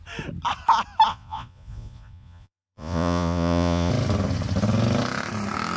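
Shouting voices, then after a short break an ATV engine revving hard as the quad churns through a flooded mud hole.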